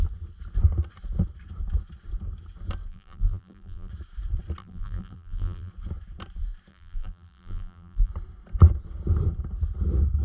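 Footsteps crunching and rustling through dry fallen leaves on a forest path, heard through a body-worn action camera that knocks and rumbles with each step, with a few sharper clicks.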